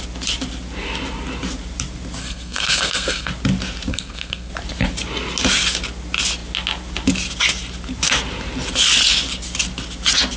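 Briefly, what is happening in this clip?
A sheet of paper being folded and creased by hand: faint, intermittent rustling and crinkling strokes as the layers are lined up and pressed flat, with a few sharper ticks.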